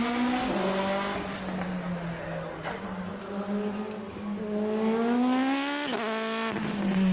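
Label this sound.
race car engine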